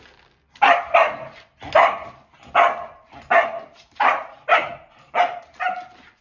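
Nova Scotia duck tolling retriever barking repeatedly at a tissue box, about ten sharp barks spaced half a second to a second apart.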